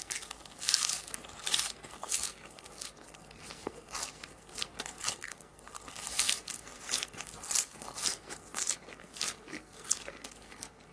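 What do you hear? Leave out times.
Close-miked biting and chewing of crispy guobaorou, Chinese fried pork in a crisp rice batter.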